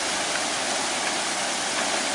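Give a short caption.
Small waterfall on a stream pouring into a pool: a steady, constant rushing of water.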